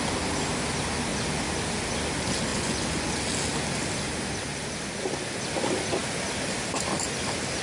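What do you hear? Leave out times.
Steady outdoor campsite background hiss.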